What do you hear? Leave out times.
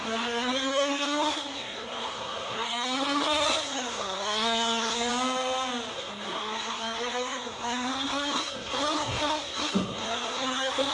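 The small two-stroke nitro engine of a Sportwerks Chaos 1/16 buggy, revving up and down over and over as it is driven round the track.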